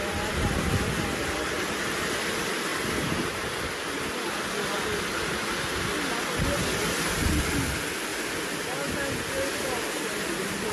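Heavy rain pouring down, a dense steady hiss of water falling on the ground.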